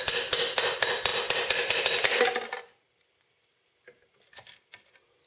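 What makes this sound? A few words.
hammer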